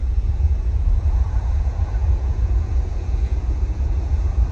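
Twin-engine Airbus A320-family jet airliner climbing away just after takeoff, its engines a steady, distant rumble, mixed with wind noise on the microphone.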